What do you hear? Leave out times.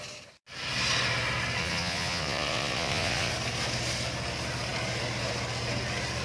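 Pressure washer running with a steady hum, its water jet hissing against a motorcycle.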